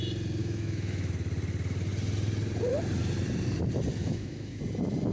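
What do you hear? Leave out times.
A motor vehicle's engine running steadily.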